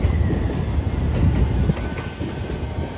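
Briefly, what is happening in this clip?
Passenger train running past, its wheels clattering over the rail joints with a heavy rumble.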